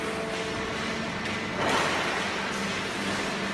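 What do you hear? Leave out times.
Industrial cardboard baler running with its feed conveyor: a steady machine hum carrying a few faint tones. Four short rushes of noise break in as scrap cardboard is thrown onto the conveyor.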